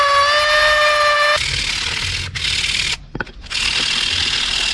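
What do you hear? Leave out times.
Angle grinder clamped in a bench vise, running with a sanding disc while a small knife piece is pressed against it; its whine wavers with the load and jumps in pitch in sudden steps.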